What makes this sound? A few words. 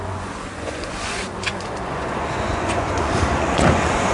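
car door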